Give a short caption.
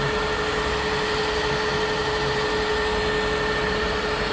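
Metal lathe running with its chuck spinning while turning a steel part, quite loud, a steady whine held over an even mechanical noise.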